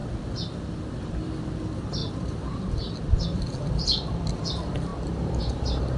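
Small bird chirping repeatedly: short, high notes that drop in pitch, every half second to a second, over a steady low rumble. A single thump sounds about three seconds in.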